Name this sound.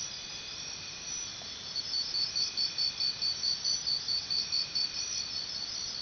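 cricket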